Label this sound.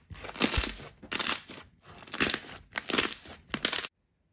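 slime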